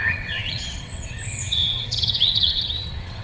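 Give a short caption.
Several songbirds singing and calling at once in an evening chorus, with short chirps and warbles throughout.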